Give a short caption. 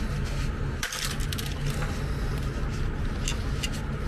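Plastic clicks and scrapes as the snap-fit case of a corded electric-bed hand remote is pried and pulled apart.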